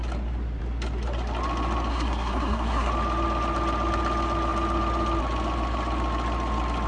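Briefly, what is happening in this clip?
Electric sewing machine stitching a seam.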